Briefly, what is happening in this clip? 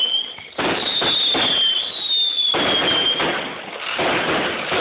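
Garden fireworks going off: loud repeated bangs and crackling bursts.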